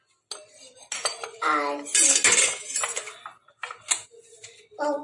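Metal spoon clinking and scraping in a glass dessert bowl, with a paper ice-cream carton rustling as it is peeled off the block, loudest from about one to three seconds in.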